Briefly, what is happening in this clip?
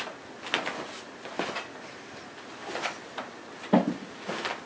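Bed sheets rustling and scratching in short, repeated swishes as cats paw, claw and pounce on them, with a louder thump late on, like a cat landing on the mattress.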